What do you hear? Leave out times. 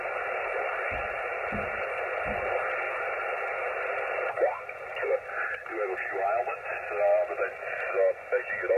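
Yaesu FT-897 transceiver's receiver audio while its dial is tuned across the 40-metre amateur band in lower sideband: steady band hiss, with sideband voice signals sliding in pitch as the dial passes them.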